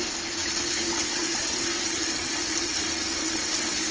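Bathroom tap running steadily into a sink, with a faint steady low hum underneath.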